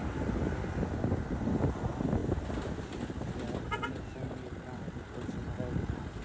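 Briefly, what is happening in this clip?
Jeep driving on a rough dirt road.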